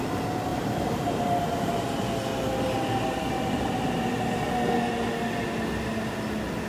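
A five-car electric local train rolling into the platform as it arrives, with a rumble and a whine that sags slightly in pitch.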